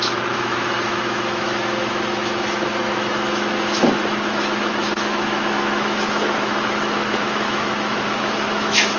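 Steady background hum, with a few faint clicks and a soft knock about four seconds in.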